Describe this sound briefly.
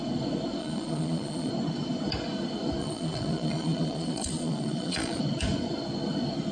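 Irregular small metallic clicks and ticks as a pick and tension wrench work the pins of a seven-pin brass dimple euro cylinder during lock picking, over a steady low hum. The clicks come at uneven intervals.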